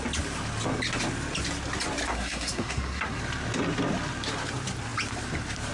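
Boat engine idling as a steady low hum, with scattered knocks, splashes and handling clatter over it and one louder thump about three and a half seconds in.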